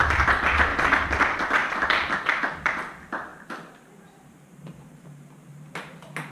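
Spectators applauding after a table tennis rally. The clapping fades out after about three seconds. Then come a few sharp single clicks of a table tennis ball bouncing.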